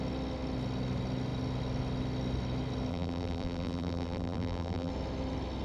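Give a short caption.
Bobcat 319 mini excavator's diesel engine running steadily while the arm and log grapple work. Its low tone shifts a few times as the hydraulics take load.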